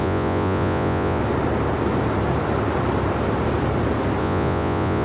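Steady rushing of a river in full flood, its high, fast water running past the bank.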